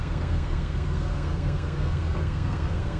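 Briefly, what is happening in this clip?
Boat engine running steadily as the boat moves through a harbour channel.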